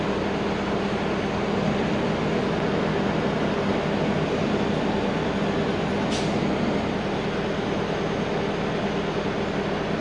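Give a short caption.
Heavy-duty wrecker's diesel engine running at a steady, even speed.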